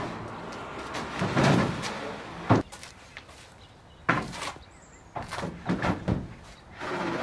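Plywood boxes and a plywood sheet being handled on a pickup truck bed and tailgate: wood sliding and scraping, with a series of knocks and thunks, the sharpest about three seconds in.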